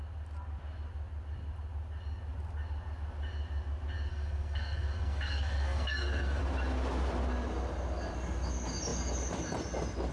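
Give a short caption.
An MBTA commuter train, a diesel locomotive hauling bilevel coaches, passes through the station.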